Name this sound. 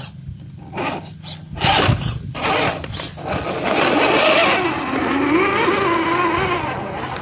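RC crawler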